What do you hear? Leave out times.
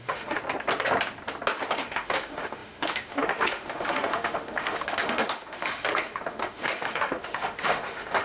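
A stiff sheet of dried rawhide drum skin being handled and flexed, crackling and rattling in irregular bursts.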